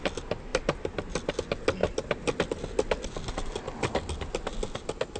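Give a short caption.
Skateboard wheels rolling along a concrete sidewalk: a steady rumble crossed by a quick, irregular run of clicks and rattles.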